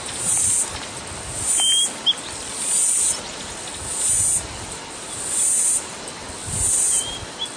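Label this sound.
insect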